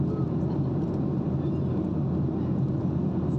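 Steady low rumble of vehicle cabin noise, even and unbroken.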